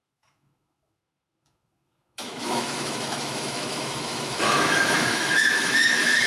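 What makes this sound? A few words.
bandsaw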